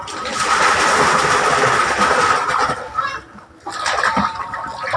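Water splashing for about two and a half seconds, then a run of short, wavering pitched calls.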